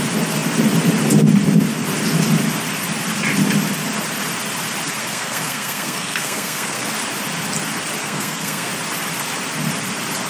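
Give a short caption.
Steady rain falling.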